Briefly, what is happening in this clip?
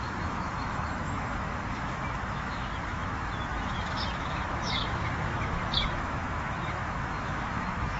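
Birds calling over a steady wash of background noise.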